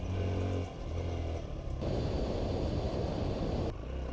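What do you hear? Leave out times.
Kawasaki KLX150 dirt bike's single-cylinder four-stroke engine running under load during off-road riding, its pitch repeatedly climbing and dropping back as the rider revs and shifts.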